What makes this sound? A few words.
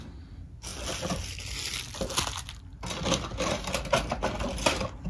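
plastic packaging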